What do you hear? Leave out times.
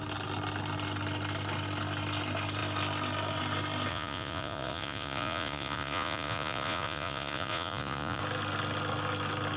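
Washing-machine water pump's small electric motor running with a steady hum, pumping soapy water through a hose with water rushing and splashing. It runs normally after its broken coil winding was repaired.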